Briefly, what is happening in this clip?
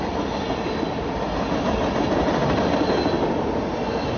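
Freight train approaching.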